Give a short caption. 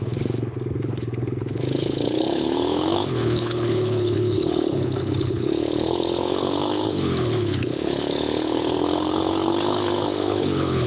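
A 125cc engine running while being ridden, holding a steady speed for the first two-thirds.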